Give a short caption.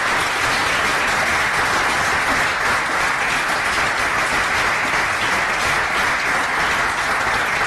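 Audience applause, breaking out at once and holding steady.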